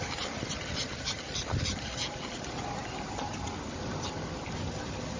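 Wind rumbling on the microphone, with faint clicks throughout and a short louder bump about one and a half seconds in.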